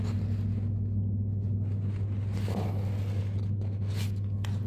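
Sheets of paper being handled and shuffled, with a few brief rustles and crinkles, the sharpest about three seconds in, over a steady low hum.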